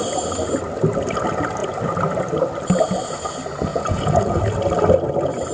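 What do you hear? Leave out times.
Underwater breathing through a snuba diver's regulator.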